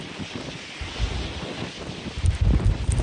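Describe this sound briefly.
Gale-force wind buffeting a phone's microphone: low rumbling gusts.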